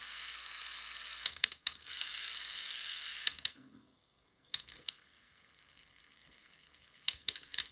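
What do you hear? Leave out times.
Philips SER1 cassette tape mechanism under test with a new resin gear: groups of plastic clicks and clacks as its levers are pressed and the mechanism engages. Between them come three stretches of its small motor and gear train whirring steadily. The new gear is working.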